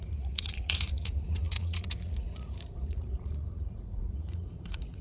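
Scattered light clicks of glass marbles and small stones knocking together in a hand, over a low steady rumble.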